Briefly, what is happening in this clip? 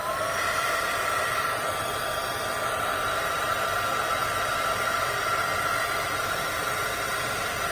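Electric heat gun running steadily, blowing hot air: a fan rush with a steady whine on top.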